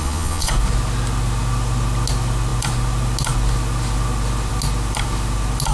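Computer mouse clicking, about seven short, sharp clicks spaced unevenly, over a low steady hum.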